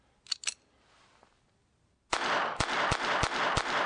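Two sharp clicks as the small .22 pistol is readied, then six .22 LR shots fired in quick succession, about three a second, each followed by ringing echo.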